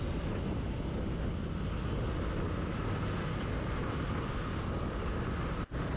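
Steady low rumble of riding a Yamaha Aerox 155 scooter in traffic: engine, road and wind noise on the rider's microphone. The sound cuts out for an instant near the end.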